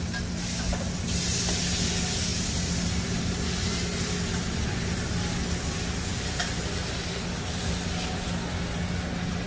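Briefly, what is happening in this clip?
Busy fast-food kitchen: burger patties sizzling on a flat-top griddle over a steady low hum of kitchen equipment.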